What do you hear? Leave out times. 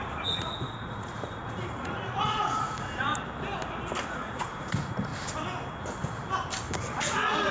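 Indistinct low voices of people talking while walking, with footsteps thudding on a paved path.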